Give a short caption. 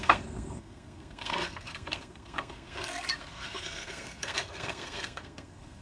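Loose wooden planks being handled and stepped on: scattered sharp knocks and clicks, with several bursts of scraping.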